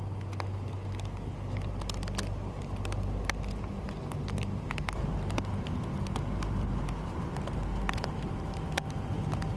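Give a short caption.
Gusty thunderstorm wind rumbling across the microphone, with scattered raindrops ticking sharply on it.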